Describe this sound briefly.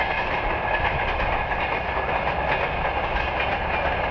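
A long freight train of open gondola wagons rolling steadily past, its wheels rumbling and clattering on the rails.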